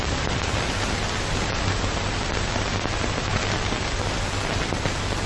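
Steady rain, an even hiss with scattered sharp drop ticks.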